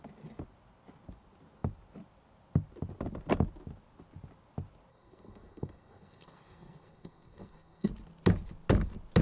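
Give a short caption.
Irregular knocks, thuds and clunks of a BRP speaker being pushed and worked into its mounting bracket inside a Sea-Doo jet ski's plastic body.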